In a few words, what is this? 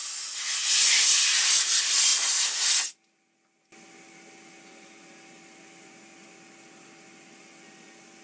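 compressed air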